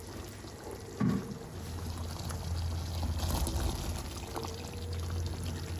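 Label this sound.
sauce stirring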